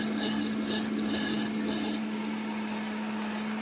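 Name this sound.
blender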